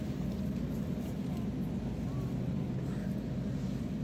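Steady low hum and rumble of supermarket background noise.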